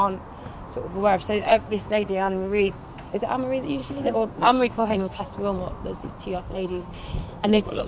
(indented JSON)
{
  "title": "Efford Walk Two: Wild food in Efford - Wild food in Efford",
  "date": "2010-09-24 17:40:00",
  "latitude": "50.39",
  "longitude": "-4.11",
  "altitude": "86",
  "timezone": "Europe/London"
}